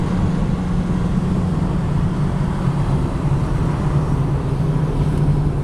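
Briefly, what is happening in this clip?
Steady hum of a car driving at road speed, engine and tyre noise heard from inside the cabin.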